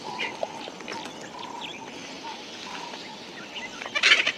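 Vultures squabbling over a carcass: a few short, faint calls, then one louder harsh call near the end.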